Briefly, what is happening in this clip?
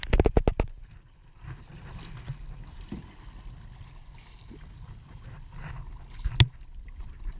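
Kayak paddling on open sea water: a steady low wind rumble on the microphone.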